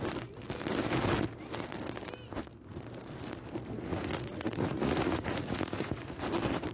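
Rustling and rubbing noise from the phone being handled with its microphone covered, with scattered clicks and knocks.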